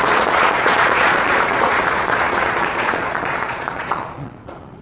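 Audience applauding: a dense round of clapping that tapers off about four and a half seconds in, with a last few scattered claps.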